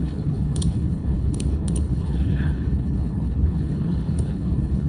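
A few sharp computer mouse clicks, some in quick pairs, over a steady low background hum.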